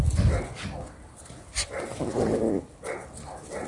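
Cane Corso puppy growling in rough play while wrestling a kitten, two rough growls in the second half. A low rumbling thump comes right at the start.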